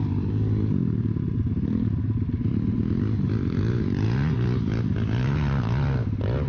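Several SSR pit bikes' small single-cylinder four-stroke engines revving up and down together, the pitch rising and falling over and over as the bikes accelerate and back off.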